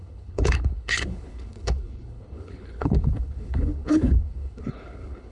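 Irregular metallic clicks and knocks, about five sharp ones spaced a second or so apart, as a tool pries at the gear-shift cable ends on a Daewoo Matiz's gearbox shift linkage.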